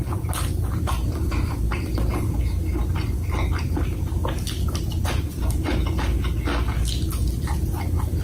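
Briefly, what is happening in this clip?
Close-up mouth sounds of a person eating with their hands: steady chewing with scattered small crunches and smacks, as from crispy fried dried fish (tuyo) and rice.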